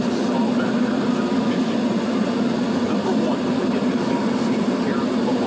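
Steady car-cabin noise in city traffic: a low engine hum with street traffic heard from inside the car.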